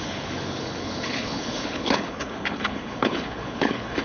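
Tennis racket strings hitting a ball during a doubles rally: a sharp pop about two seconds in, the loudest, then a quick run of further hits and bounces over the next two seconds, a double one near the end.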